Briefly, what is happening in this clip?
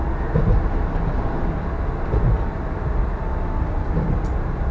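Solaris Tramino S105p tram running at speed, heard from the driver's cab.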